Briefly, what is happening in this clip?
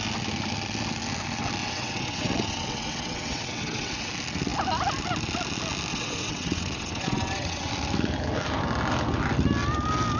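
Several small motorcycle and scooter engines running steadily at low speed in a slow procession, their pitch wavering a little.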